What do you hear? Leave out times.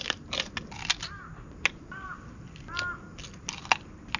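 Scattered sharp clicks and taps.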